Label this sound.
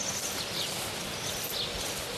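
birds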